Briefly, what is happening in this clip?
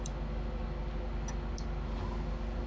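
A handful of faint, scattered clicks of computer mouse buttons over a steady low hum.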